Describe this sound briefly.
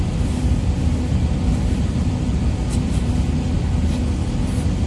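Steady low rumble with a faint hum: the background room noise of a large indoor sports hall.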